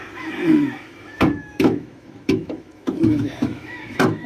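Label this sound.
leaf spring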